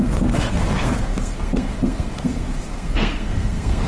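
Marker pen writing on a whiteboard: a string of short, faint strokes as letters and symbols are drawn.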